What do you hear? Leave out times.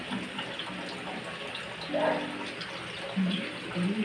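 Pot of fish broth simmering: a steady watery bubbling hiss, with brief murmurs of voices in the background.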